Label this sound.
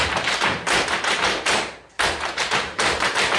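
tap dancing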